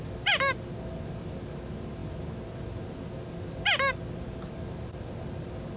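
A high squeaky chirp, heard twice about three seconds apart, each time a quick double with falling pitch.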